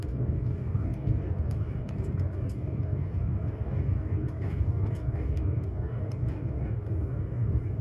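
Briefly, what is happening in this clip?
Steady low rumble of a passenger train running along the track, heard from inside the carriage.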